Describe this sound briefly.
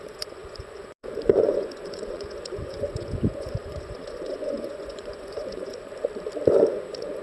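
Muffled water sound picked up by an underwater camera while snorkeling.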